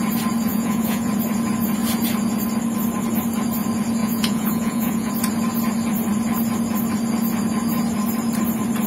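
Steady low electrical-sounding hum with a faint high-pitched ticking about three times a second, and two sharp clicks about halfway through.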